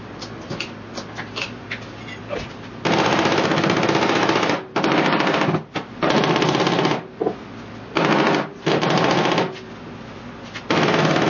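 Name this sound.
air hammer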